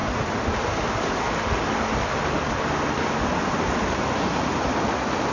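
Rushing whitewater of a small rapid and cascade, a steady loud rush heard from a canoe just below it. It cuts off suddenly near the end.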